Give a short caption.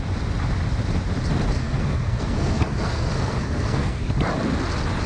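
Wind buffeting the microphone: a loud, steady low rumble without a break.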